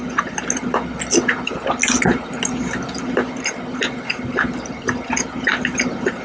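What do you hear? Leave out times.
Close-up eating sounds: scattered wet clicks, smacks and drips as seared scallops in sauce are handled with wooden chopsticks and chewed, over a faint steady hum.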